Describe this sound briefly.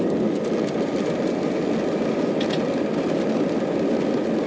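Airliner jet engines heard inside the cabin: a steady hum with engine tones while the aircraft holds on the runway.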